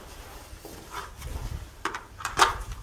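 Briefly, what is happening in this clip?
Sharp metal clicks and clacks of a JTS AK-style 12-gauge shotgun being readied: a box magazine seated and the action worked.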